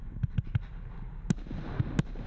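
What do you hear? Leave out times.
Wolff 'Massive Reload' category F2 fireworks battery firing.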